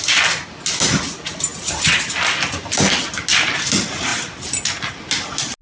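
Golden retriever puppy reacting to a lemon slice with a string of short, sharp noises, about two a second. Near the end this cuts off abruptly into steady car and traffic noise.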